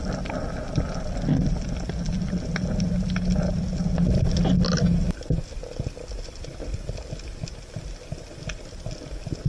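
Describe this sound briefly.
Underwater ambience picked up through an action-camera housing on a reef dive.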